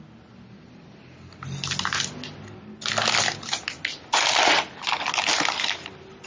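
Plastic grocery packaging and paper bags crinkling as they are handled, in several loud bursts over about four seconds, then a couple of short clicks near the end.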